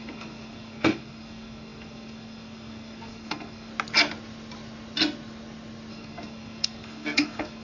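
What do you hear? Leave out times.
Scattered light clicks and knocks of a shotgun magazine plate being handled and set between the padded jaws of a bench vise, over a steady low hum.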